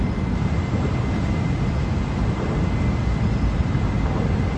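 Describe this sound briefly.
Steady low rumble of city traffic, with a faint steady high tone throughout.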